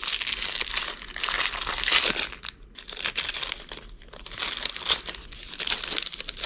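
Clear plastic packaging crinkling and rustling in the hands as a rolled diamond painting canvas is slid out of its sleeve and unrolled, with a couple of short pauses.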